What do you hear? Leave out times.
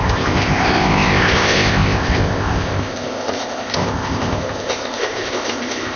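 Road traffic heard from a moving bicycle.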